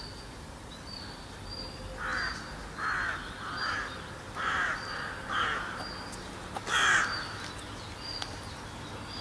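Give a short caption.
A crow cawing: a run of about seven harsh caws in quick succession.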